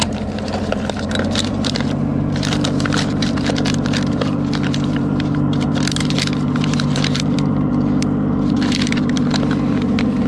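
A boat engine's steady drone that steps up slightly in pitch about one and a half seconds in and then holds, with many small clicks, rattles and scrapes over it from fishing tackle being handled.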